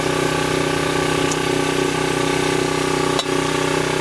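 Portable generator engine running steadily at constant speed, a continuous hum with several held tones. A short click a little over three seconds in.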